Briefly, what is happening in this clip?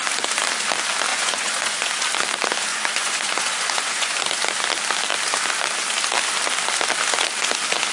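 Steady rain, with many drops striking a surface close by as separate sharp taps over an even hiss.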